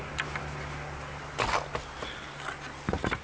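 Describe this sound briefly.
Wooden boards being handled on a work table: a scattered series of sharp knocks and clacks as pieces are picked up and set down.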